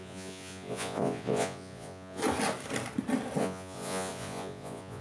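Potting soil and plant roots being worked apart by gloved hands, with rustling and crumbling of soil and two sharp knocks about a second in, then a run of shorter scrapes and taps.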